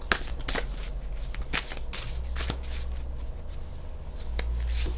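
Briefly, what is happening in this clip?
Mystical Wisdom oracle cards being shuffled by hand: a run of irregular soft flicks and riffles of the card stock.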